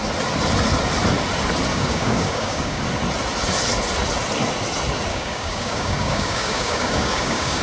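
Choppy seawater washing and splashing against a concrete tetrapod wave-breaking block, with a splash about four seconds in, over a steady low rumble of strong wind on the microphone.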